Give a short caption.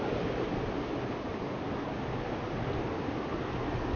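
River water rushing steadily over rocks.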